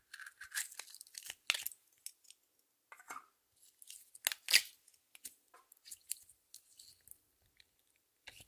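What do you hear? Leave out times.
Hands squishing and kneading clear slime loaded with glitter, beads and eyeshadow powder: crackling and popping.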